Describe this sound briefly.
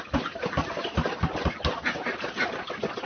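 Poultry in a pen making many short, high calls and chirps.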